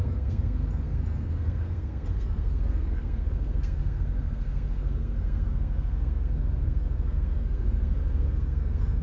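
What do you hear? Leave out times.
Volvo B7TL double-decker bus's six-cylinder diesel engine running with a steady low rumble and hum, heard from the upper deck.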